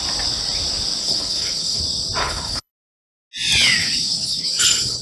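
Steady high-pitched insect chorus, such as crickets chirring, over outdoor background. The sound cuts out completely for under a second about three seconds in, then resumes with a few short falling calls.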